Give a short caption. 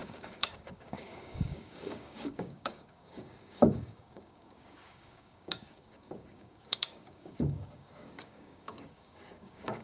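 Irregular clicks, knocks and rubbing as plastic PEX water tubing and a metal hand tool are worked against wooden ceiling joists.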